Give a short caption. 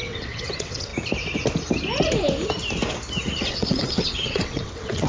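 A horse being lunged, its hoofbeats thudding on soft turf.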